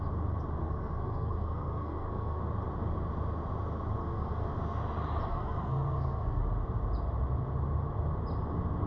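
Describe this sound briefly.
A car driving along a paved street.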